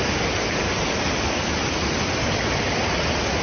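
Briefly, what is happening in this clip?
Rushing water of a mountain creek pouring over rocks and small falls, a steady, loud wash of noise.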